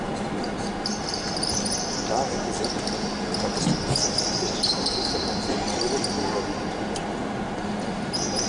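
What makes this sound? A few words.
shoe squeak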